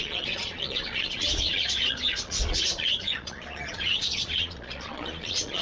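A flock of budgerigars chirping and chattering, with many short calls overlapping one another.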